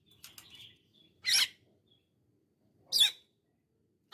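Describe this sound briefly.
Javan myna calling.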